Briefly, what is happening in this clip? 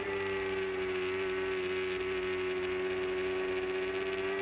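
Racing motorcycle engine, heard from onboard over wind rush.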